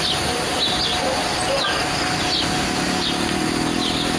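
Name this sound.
birds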